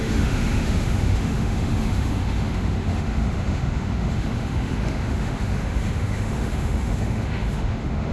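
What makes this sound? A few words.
insects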